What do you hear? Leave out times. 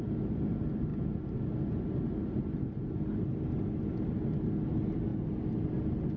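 Airliner cabin noise beside the wing of an Airbus A330-243 in flight: its Rolls-Royce Trent 772B turbofans and the rushing airflow make a steady loud drone, with a constant low hum and a faint high whine.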